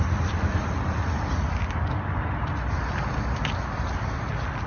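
Lego Technic remote-control car with Power Functions motors driving on a concrete sidewalk: motors running and small plastic wheels rolling, under a steady low rumble, with a few faint clicks.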